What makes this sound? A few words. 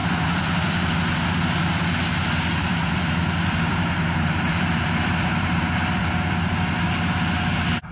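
combine harvester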